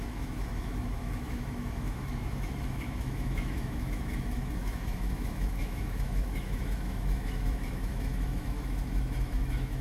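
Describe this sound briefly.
1957 Ford F800 Big Job fire truck's V8 engine idling steadily.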